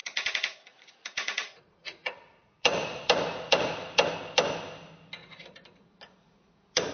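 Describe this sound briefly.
A hammer strikes a steel drift to drive the old kingpin bearing race out of a Nissan Patrol GU front swivel hub ball, which has been heated to ease it out. Sharp metallic blows with ringing come in bursts of several quick strikes separated by short pauses.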